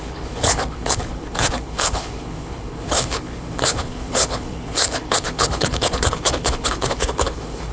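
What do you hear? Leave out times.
Felting needle stabbing repeatedly through loose wool into burlap: short, sharp, scratchy pokes in irregular runs.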